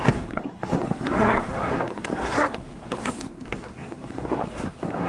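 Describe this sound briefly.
Rasping scrapes and crunches in snow: boots tramping through snow and things being dragged and scraped across a snow-covered wooden sled, with many small clicks and knocks.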